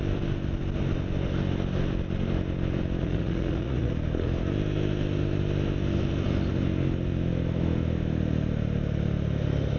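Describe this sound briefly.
Motorcycle engine and exhaust heard from the rider's seat while riding.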